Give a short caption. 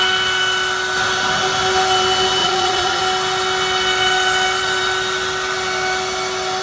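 Table-mounted wood router running at speed, its bit cutting along the edge of an MDF box: a steady high whine over the rasping noise of the cut.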